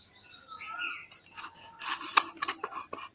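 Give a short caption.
Thermocol foam cup being cut and handled with scissors: scattered sharp clicks and snips.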